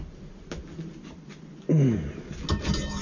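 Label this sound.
workshop handling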